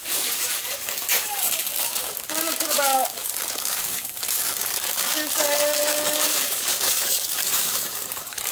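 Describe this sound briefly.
Stovetop cooking sounds: a few clinks and knocks of kitchenware and faint voices in the background.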